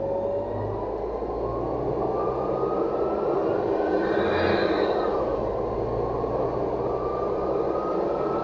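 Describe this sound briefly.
Inside a LiAZ 5292.67 natural-gas city bus pulling away from a stop.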